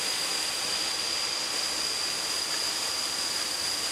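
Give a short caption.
Waterfall's steady rush of falling water, with a thin, steady high-pitched whine over it.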